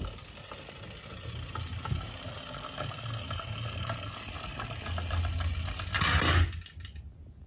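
Small plastic toy cement mixer truck rolling down a wooden board, its wheels rattling on the wood and growing louder as it speeds up. A loud double clack about two-thirds of the way through as it comes off the board onto the wooden floor.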